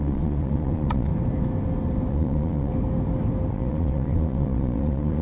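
Steady airliner cabin noise on the approach: a low rumble of engines and rushing air, with a steady hum that comes in about half a second in. A single short click about a second in.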